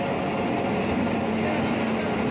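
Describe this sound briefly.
Two Indian Railways electric locomotives, one a WAP-7, rolling slowly past along the platform: a steady electric hum over the rumble of the running gear, growing louder as they come alongside.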